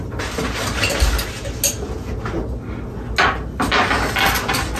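Knife and fork clinking and scraping on a plate as an egg is cut up, in scattered short strokes, a few of them louder in the second half.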